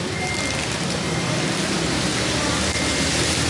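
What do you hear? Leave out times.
Plastic wrapping crinkling and rustling in short, scattered crackles as a laptop is unwrapped from its plastic bag, over a steady low background rumble.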